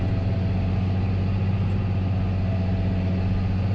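Tractor engine running steadily, heard from inside the cab: an even, low hum that holds without change.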